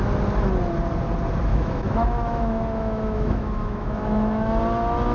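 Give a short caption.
Ferrari 458 Spider's naturally aspirated V8 under way with the roof down, its pitch repeatedly rising under acceleration and dropping at each gear change. Wind and road noise run underneath.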